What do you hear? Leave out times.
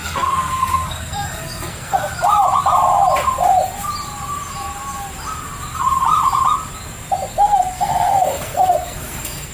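Zebra dove (perkutut) cooing.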